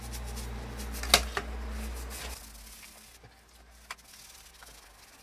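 Paint brush scrubbing a plastic cassette-recorder front panel over a basin of soapy water, with light splashing and scattered clicks of the panel and brush. A low hum runs under the first half and stops about two and a half seconds in; one sharp click stands out just before it.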